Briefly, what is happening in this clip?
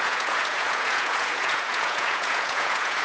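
Studio audience applauding, many people clapping at a steady, even level.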